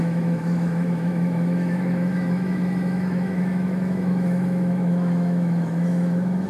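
Ferrari F430's 4.3-litre V8 idling steadily, with a short rev blip near the end that rises and falls in pitch.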